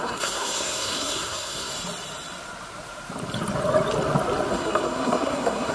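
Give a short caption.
A scuba diver breathing through an open-circuit regulator underwater.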